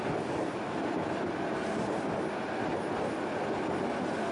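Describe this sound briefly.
JR East E233-series electric commuter train at a station platform, with the dense rattle and rumble of rail traffic.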